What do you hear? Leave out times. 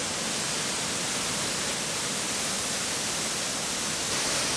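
Large waterfall plunging into its pool: a loud, steady rush of falling water.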